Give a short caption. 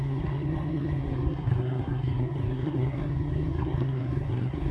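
A 1976 Suzuki RE5's 500cc single-rotor Wankel engine idling steadily.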